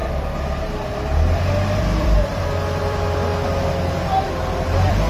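Dump truck's diesel engine running under load as its hydraulics raise the tipper bed, a steady whine over the low engine rumble. The engine note swells for about a second, starting a second in.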